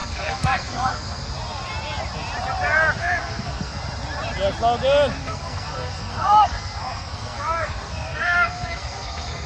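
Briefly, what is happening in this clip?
Scattered shouts and calls from soccer players and coaches across an outdoor field, mostly distant, over a steady low rumble.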